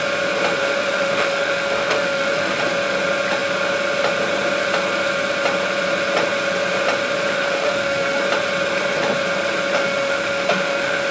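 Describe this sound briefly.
A small machine running steadily: a constant hum with fine, rapid ticking and no change in speed.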